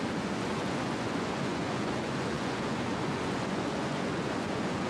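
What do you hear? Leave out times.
Heavy ocean surf and rushing shallow water, a steady even rush with no breaks.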